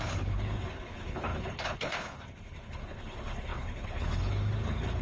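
John Deere 4020 tractor engine running while it tows gravity wagons, with a few sharp metal clanks from the wagon hitch and running gear in the first two seconds. The engine grows louder about four seconds in.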